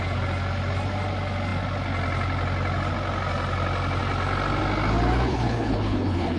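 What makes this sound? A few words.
tractor engine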